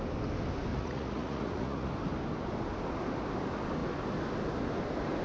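Surf washing over the shallows, mixed with wind buffeting the microphone: a steady rushing noise, heaviest in the low rumble.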